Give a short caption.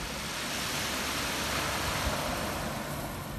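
Small sea waves breaking and washing up over a pebble shore.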